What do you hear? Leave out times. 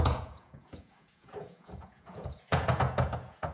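Plastic knocks and clatter from handling an RC buggy wheel and its plastic hex inserts on a workbench.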